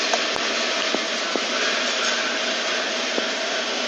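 Steady, fan-like background hiss, with one sharp click about half a second in and a few faint ticks after it.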